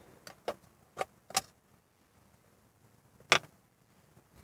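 A few faint clicks and knocks from hands working at a car's center console trim, the loudest about three and a half seconds in.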